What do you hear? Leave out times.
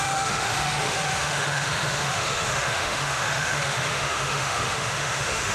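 Jet engines of a large high-wing military transport aircraft running at low, taxi-level thrust as it rolls along the ground: a steady rumble with thin, steady whine tones above it.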